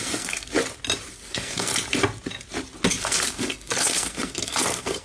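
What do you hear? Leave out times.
Slime squeezed and kneaded by hand, giving a dense run of crackling, popping and tearing sounds.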